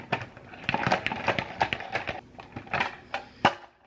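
Plastic push-knob salad spinner being worked to spin rinsed asparagus dry: a rapid, irregular run of plastic clicks and rattles that stops just before the end.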